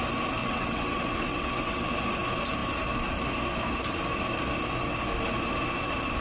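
A steady mechanical hum carrying a couple of faint high tones, with two faint clicks partway through.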